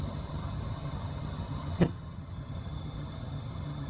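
Compressor of a Norcold 12-volt DC RV refrigerator (a QDZY43G unit) running with a steady low hum and a faint high tone; this quiet hum is all the noise it makes. A single sharp thump about two seconds in.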